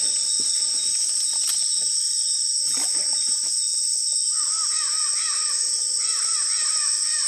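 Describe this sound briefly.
Insect chorus holding a steady high-pitched drone on two pitches.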